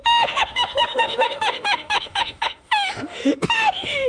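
A man laughing uncontrollably in a rapid run of short, high-pitched staccato hoots, then two longer squeals that fall in pitch near the end.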